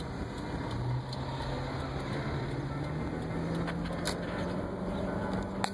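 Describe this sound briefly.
Road traffic heard from inside a car, with a low engine hum that climbs slowly in pitch and scattered knocks from the phone being handled.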